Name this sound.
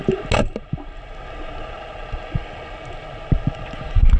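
speargun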